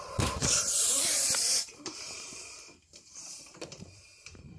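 A sharp knock against the phone, then a loud breathy rush of a person's exhale right at the microphone lasting over a second, followed by quieter handling and rustling of the phone.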